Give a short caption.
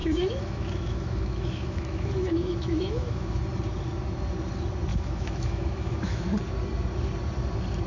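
Domestic cat purring while being stroked: a steady low rumble. A few short, soft rising voice sounds come over it.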